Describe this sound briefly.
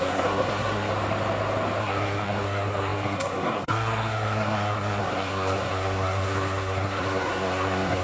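Heavy diesel earthmoving machinery running steadily under load.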